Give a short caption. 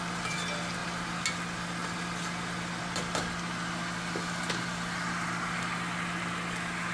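Kitchen exhaust fan running with a steady hum, over onions sizzling in butter in a pot.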